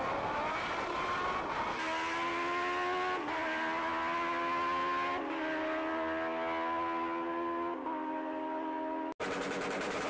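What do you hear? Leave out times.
Drag-racing motorcycles launching and accelerating flat out down the strip, engine pitch climbing and dropping back in steps at each gear shift. Several runs follow one another with abrupt cuts, a quieter stretch of engine noise between them.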